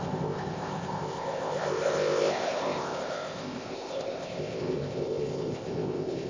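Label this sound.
race car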